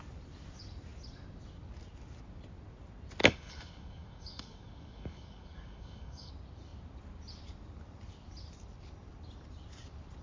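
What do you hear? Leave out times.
Sharp knocks of wood being struck while sticks are worked with a knife.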